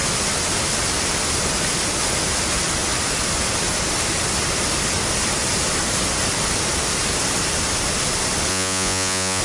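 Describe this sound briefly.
River water pouring over a mill weir and crashing into foaming water below: a loud, steady rush with no change.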